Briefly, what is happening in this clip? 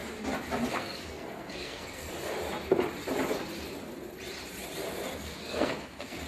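R/C monster trucks' electric motors whining, rising and falling in pitch with the throttle as the trucks race, with the hiss of tyres on the floor.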